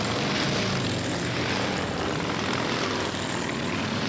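A procession of cruiser and touring motorcycles riding past, several engines running at once in a steady, loud, overlapping rumble.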